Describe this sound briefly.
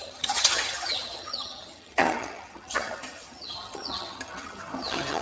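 Water in a small pool splashing as monkeys drop and dangle into it.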